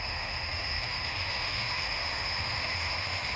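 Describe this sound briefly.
Night insects, crickets, trilling steadily in a high continuous chorus, over a low steady rumble.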